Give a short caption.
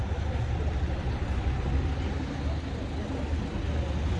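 Road traffic: vehicles passing on the street.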